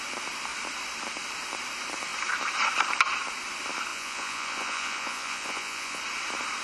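Steady background hiss of a lecture recording with faint crackles. A brief louder rustle with a sharp click comes about two and a half seconds in, and another short burst near the end.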